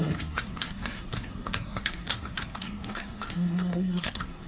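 A cat chewing raw fish, a loach, with many sharp wet crunches and clicks. A short low growl comes about three and a half seconds in.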